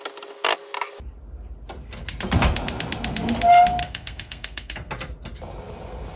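A wooden spatula scrapes and stirs a thick stir-fry in a nonstick wok with quick ticks. Then a gas stove's igniter clicks rapidly, about eight clicks a second for a couple of seconds, with a brief ring near the middle. After that the burner runs with a low, steady sound.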